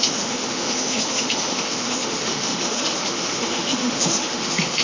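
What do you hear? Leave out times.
Heavy rain falling steadily, with many scattered sharp taps of drops landing close by.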